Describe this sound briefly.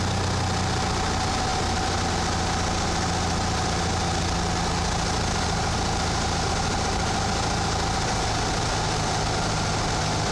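Cessna 172's piston engine and propeller droning steadily, heard from inside the cabin on final approach to the runway.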